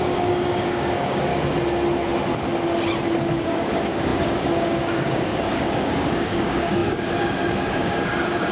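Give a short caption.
Osaka Monorail straddle-beam car running at speed, heard from inside the cabin: a steady rumble from its rubber tyres on the concrete guideway with a hum held at one pitch.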